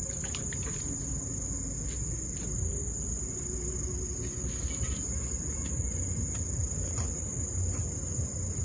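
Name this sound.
insects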